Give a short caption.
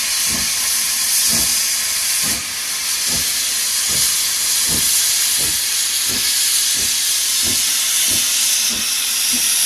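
Steam locomotive working a train past at close range, with a steady hiss of steam from its cylinders.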